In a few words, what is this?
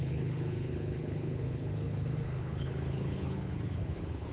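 engine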